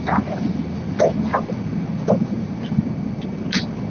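Near-quiet room with a few faint, short clicks and ticks at irregular intervals, the clearest a little past a second in and just before the end.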